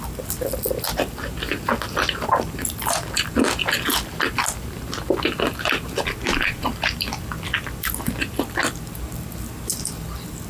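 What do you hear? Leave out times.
Fried chicken wings being bitten and chewed: irregular sharp crunches of the fried coating between quieter chewing.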